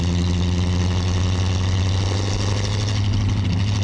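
Duesenberg Model J's straight-eight, twin-overhead-cam engine running steadily as the open chassis drives along, with an even, unbroken note.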